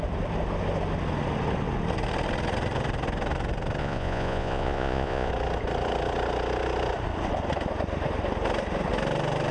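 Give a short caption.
Racing kart engine running hard on track, its pitch climbing along the straights and dropping sharply when the throttle comes off for corners.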